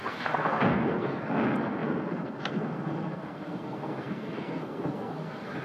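A low rumbling noise with no pitch in it swells up about half a second in and then slowly dies away, with a faint click near the middle.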